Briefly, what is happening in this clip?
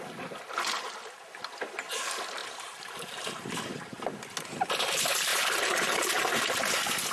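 Sea water splashing and lapping against the side of a boat, with scattered small splashes.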